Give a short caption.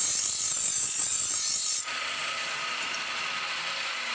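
Electric bench grinder running and grinding a bolo knife blade against its wheel.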